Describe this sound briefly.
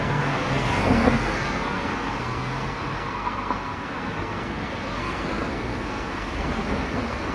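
Light-rail trams of the Cologne Stadtbahn running on street track, wheel and running noise swelling as they approach.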